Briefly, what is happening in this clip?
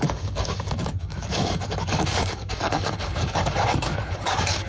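Rigid foam insulation board rubbing and scraping against the sheet-metal housing of a Coleman Mach rooftop RV air conditioner as it is worked into place by hand, a deliberately tight fit.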